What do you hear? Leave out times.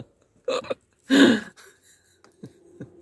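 A man laughing to himself in short breathy bursts.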